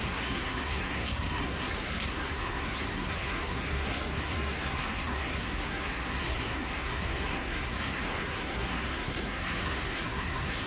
Sound effects > Natural elements and explosions
Outside Rain 2
Falling rain and gutter dripping sounds from inside house.
Gutterdrips, Interior, Rain